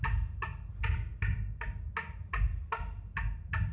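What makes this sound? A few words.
knocking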